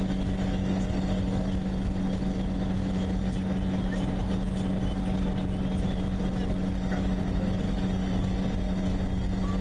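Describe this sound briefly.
Steady in-cabin drive noise of a car at highway speed: engine and tyre drone with a constant low hum.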